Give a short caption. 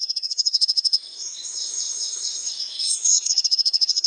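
Songbirds singing.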